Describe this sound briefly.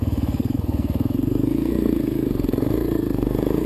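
Dirt bike engine running steadily at low revs, its pitch rising and falling again and again with the throttle.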